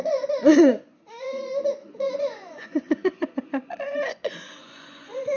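Baby laughing in a series of high-pitched bursts. The loudest comes about half a second in, and a quick run of short laughs follows around the middle.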